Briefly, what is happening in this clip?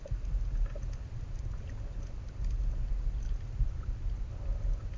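Underwater rumble of water moving around a submerged camera, with scattered faint clicks.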